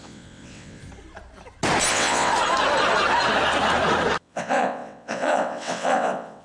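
About two seconds in, a pistol shot and a light bulb shattering set off a loud burst of studio audience laughter, which cuts off suddenly about a second and a half before the end. A man then laughs in short, repeated bursts.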